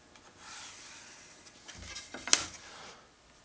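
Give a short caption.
Pencil scratching across a pine board in short sketching and tracing strokes, with small clicks and a few louder knocks as the board and tools are handled.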